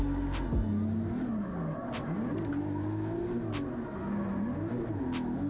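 Turbocharged 2JZ inline-six of a Nissan S14 drift car heard from inside the cabin, revving up and down again and again under hard driving. A few sharp clicks cut through the engine note.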